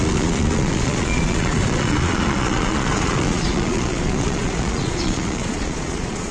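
Steady, continuous rain falling, an even hiss of water that swells slightly about one and a half to two and a half seconds in.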